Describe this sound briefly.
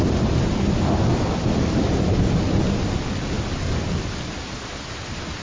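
A thunderclap over steady rain.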